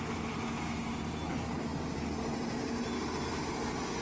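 Hyundai R215L excavator's diesel engine running with a steady low drone while the machine swings on its rebuilt swing drive. No grinding is heard from the swing gearbox, which points to a good repair.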